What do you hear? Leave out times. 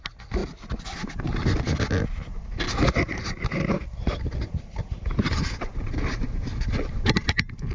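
Handling noise from a camera being carried and moved about by hand: rubbing and rumbling on its microphone with scattered knocks and clicks.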